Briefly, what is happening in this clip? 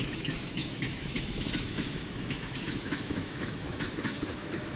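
Street ambience.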